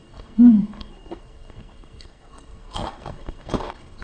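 Close-up mouth sounds of biting and chewing a crisp fried cracker, with many small crunching clicks. A short, loud hummed 'mm' comes about half a second in, and two louder sharp crunching sounds come near the end.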